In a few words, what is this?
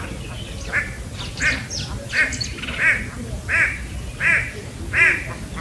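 hornbill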